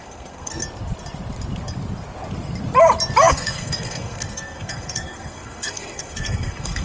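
Beagle rabbit hound giving two short barks, about half a second apart, about two and a half seconds in.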